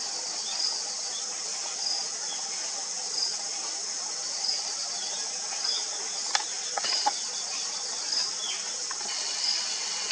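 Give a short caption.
Steady high-pitched drone of insects.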